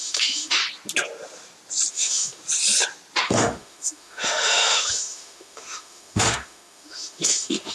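A man talking, with many hissing consonants, in a small room. Two short thumps cut in, about three and a half and six and a half seconds in.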